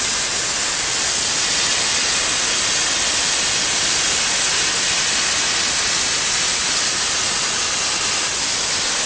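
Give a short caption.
CNC plasma cutter torch cutting through 2.5 mm 316 stainless steel sheet: a loud, steady hiss, its tone shifting slightly a few times.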